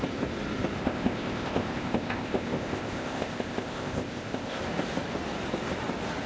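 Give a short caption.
Empty ore hopper wagons of a long freight train rolling past at speed: a loud, steady run of wheels on the track with dense, continuous clicking that does not let up.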